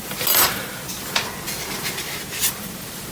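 Small handling sounds at a hobby bench. There is one sharp tap about half a second in, then a couple of faint clicks, as small modelling tools and the plastic model are put down and picked up on a cutting mat. Low room tone lies between them.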